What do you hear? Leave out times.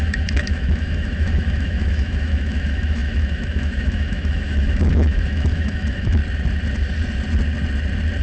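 Wind buffeting the microphone of a camera on a moving bicycle: a loud, steady low rumble, with a few faint knocks from bumps in the ride.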